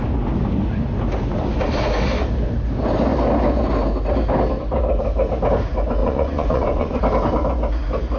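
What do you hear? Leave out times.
Steel roller-coaster train running on its track with a steady loud rumble through a dark enclosed section.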